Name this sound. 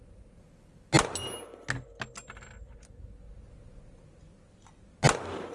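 pistol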